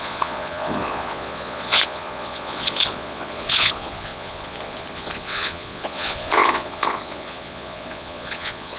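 Scattered light clicks and knocks of hand tools and metal parts as a new cam chain tensioner is fitted and bolted onto a Yamaha Mio M3 125 scooter engine. The loudest click comes about three seconds in.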